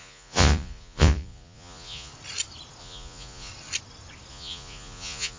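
Two loud thuds about half a second apart, then faint bird or insect chirps over quiet outdoor background.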